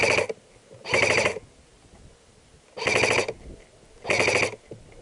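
Electric airsoft rifle firing four short full-auto bursts, each a rapid buzzing rattle of about half a second.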